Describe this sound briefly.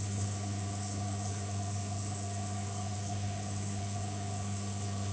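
Hot air rework station running.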